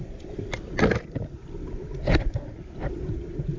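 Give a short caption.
Water sloshing, gurgling and splashing around a waterproof action camera as a diver goes back into the sea, with frequent knocks on the camera housing.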